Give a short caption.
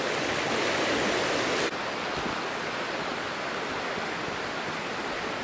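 Mountain stream rushing steadily.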